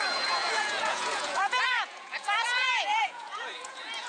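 Voices shouting to the players in a youth football game: overlapping calls, then several loud, high-pitched shouts that rise and fall, about two seconds in and again about a second later.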